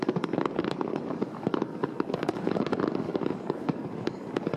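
Aerial firework shells bursting in quick succession: a dense, continuous run of bangs and crackles, many a second, with no gaps.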